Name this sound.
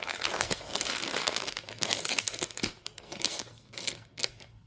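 packaging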